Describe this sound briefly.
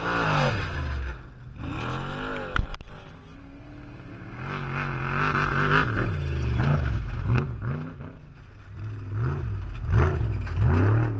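Off-road race trucks passing at speed one after another, each engine revving hard, swelling loud as it goes by and fading, several times over. Stones and gravel clatter as the tyres throw them up.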